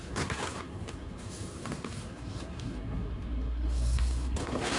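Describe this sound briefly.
Rustling and crinkling of food pouches and tissue paper being handled in a cardboard box, with a few light taps.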